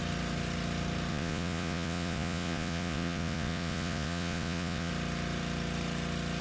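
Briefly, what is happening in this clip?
Yamaha PowerStroke 3100 PSI pressure washer's single-cylinder petrol engine running steadily, with the hiss of the water jet.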